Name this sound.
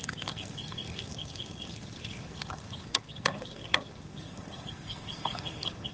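animal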